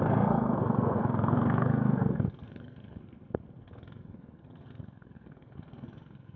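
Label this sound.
outboard motor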